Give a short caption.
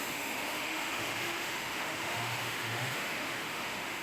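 Steady road traffic noise, with the low hum of vehicle engines coming and going.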